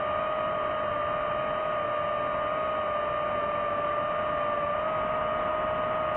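FPV drone's electric motors and propellers whining at a steady pitch over a hiss of rushing air, heard from the drone's own onboard camera; the pitch steps up slightly about four and a half seconds in.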